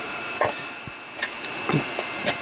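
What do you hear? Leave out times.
A few scattered knocks and taps.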